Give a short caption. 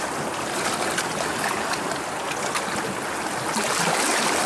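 Sea waves washing in.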